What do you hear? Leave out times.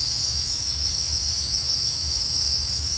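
Steady chorus of insects, a continuous high-pitched shrill buzz, with a few faint short chirps now and then.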